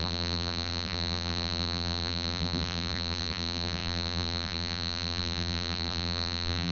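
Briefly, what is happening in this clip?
Forest vegetation burning at the edge of an advancing lava flow: scattered sharp crackles and pops.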